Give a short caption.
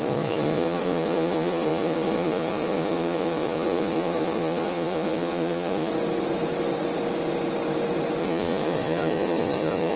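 A ventilation fan running steadily with a constant hum, joined by a few faint ticks.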